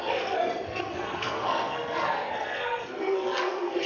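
Spectators' voices in a gymnasium during a basketball game, with a few knocks of the ball bouncing on the hardwood court, echoing in the large hall.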